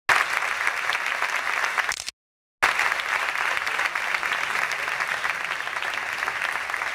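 Audience applauding steadily, a dense patter of many hands clapping. The sound cuts out completely twice: for a moment at the very start and again for about half a second around two and a half seconds in.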